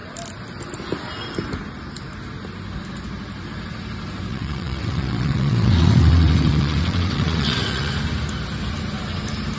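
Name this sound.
traffic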